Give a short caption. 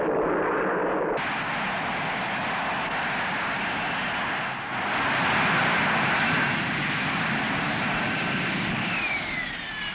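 Hawker Siddeley Harrier jet noise from its Rolls-Royce Pegasus engine: a loud, steady rush whose character jumps abruptly several times.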